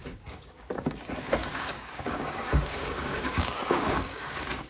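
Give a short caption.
Cardboard packaging and a blister-carded action figure being handled.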